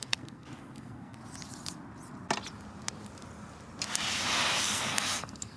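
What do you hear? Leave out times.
Small wood fire crackling faintly.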